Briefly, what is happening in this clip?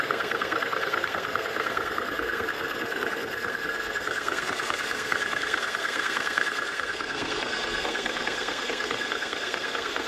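Vevor portable 12-volt PCP air compressor running with a fast steady rhythm, pumping a PCP air rifle's air cylinder up to pressure.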